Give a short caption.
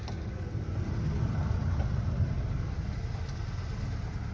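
A car engine idling steadily, with a few sharp clicks and knocks scattered through it.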